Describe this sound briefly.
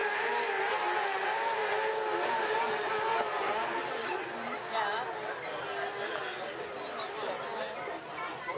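Several crosscarts with motorcycle engines of up to 600 cc racing at once, their high-revving engines overlapping and rising and falling in pitch as they accelerate and ease off through the corners.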